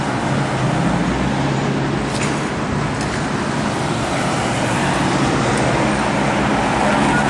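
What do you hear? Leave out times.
Street traffic.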